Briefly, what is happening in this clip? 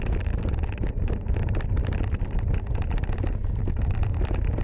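Wind buffeting the microphone of a racing mountain biker's on-board camera, loud and steady, over a constant clatter of small knocks from the bike on rough trail.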